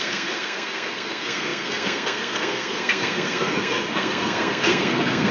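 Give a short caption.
Freight train's tank cars and covered hopper cars rolling past, a steady rumble of steel wheels on the rails.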